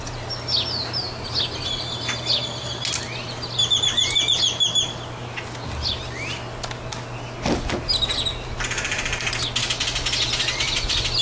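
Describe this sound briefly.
Small birds chirping and trilling again and again, with light clicks of metal parts being handled.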